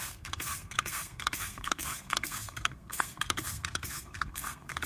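Hand-held trigger spray bottle being squirted over and over, each pull a short click and hiss of spray, about three or four a second with a brief pause about two and a half seconds in.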